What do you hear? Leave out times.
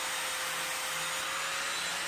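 Angle grinder with a flap disc grinding rust off a steel hatchet head: a loud, steady grinding hiss over the motor's whine.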